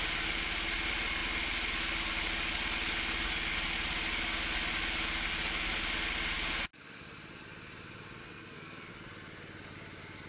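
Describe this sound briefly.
Honda GX390 single-cylinder engine running steadily at speed on the bench, driving a belt-driven 3D-printed two-stage regenerative supercharger, with a steady airy hiss over the engine note; the engine runs smoothly after a fuel-feed fix.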